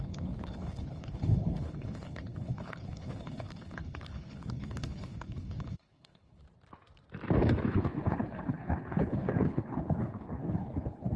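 Thunder rumbling through a thunderstorm, breaking off about five and a half seconds in. After a short near-silent gap, a sudden loud thunderclap about seven seconds in from close lightning rolls on and slowly fades.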